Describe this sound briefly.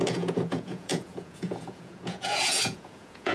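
A screwdriver scraping and rasping as it turns out the mounting screws of a Fanuc 9-inch CRT monitor's metal chassis, with many small clicks and metal clinks as the screws and frame are handled.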